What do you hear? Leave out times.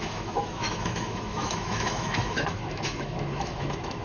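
Thick milky porridge simmering and bubbling in a stainless steel saucepan while a spoon stirs and scrapes the pot, with a few sharp knocks of the spoon against the pan.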